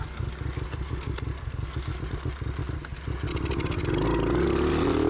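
Motorbike engine running at low revs with a rapid low putter, then revving up, its pitch climbing steadily from about three and a half seconds in.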